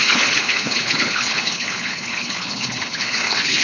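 Water from a garden hose spraying steadily into the shallow water of an inflatable paddling pool, a continuous splashing hiss.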